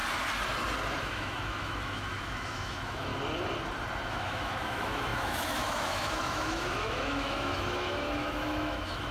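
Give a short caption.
Steady roadway traffic rumble.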